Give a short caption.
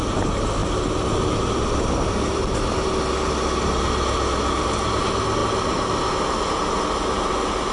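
Class 43 HST diesel power car idling.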